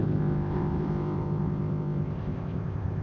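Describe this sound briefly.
Motorcycle engine running steadily as the bike rides along, heard from the rider's seat.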